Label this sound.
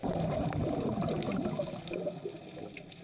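scuba bubbles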